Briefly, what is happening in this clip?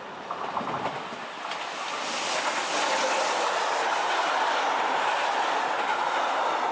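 Passenger train hauled by an electric locomotive approaching and passing close by at speed.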